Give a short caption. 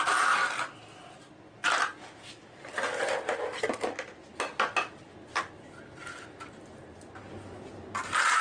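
Steel trowel scraping and clinking against a plastic bucket and wet mortar as mortar is scooped out and packed around a floor drain.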